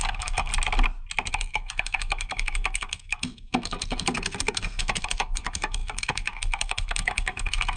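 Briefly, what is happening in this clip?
Continuous typing on a Razer BlackWidow X mechanical keyboard with clicky Razer Green switches (like Cherry MX Blue), a dense stream of sharp key clicks.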